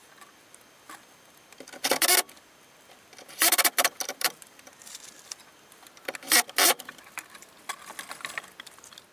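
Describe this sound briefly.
Hand plumbing work on PEX tubing in an open stud wall: scattered knocks, clicks and short rattles as the tubing is handled, clipped and fastened to the wood framing.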